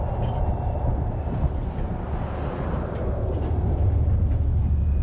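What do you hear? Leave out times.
Semi-truck towing a detachable lowboy trailer down the road, heard from the trailer deck: steady road and tyre noise under the truck's low engine drone, which swells now and then, with scattered clicks and rattles from the rig.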